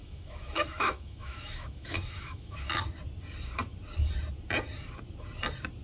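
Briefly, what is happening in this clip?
Steel vise jaw rubbed back and forth by hand on an abrasive sheet to flatten its face: repeated scratchy rasping strokes.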